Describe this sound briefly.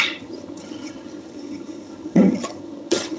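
Ab roller being put together by hand: a few light clicks of its plastic wheel and metal handle parts.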